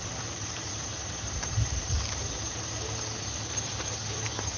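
Insects keeping up a steady, high-pitched drone over a low, steady hum.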